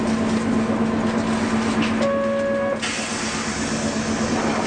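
Hankai tram running, with a steady hum and rolling noise. A short, steady beep sounds about two seconds in and stops within a second.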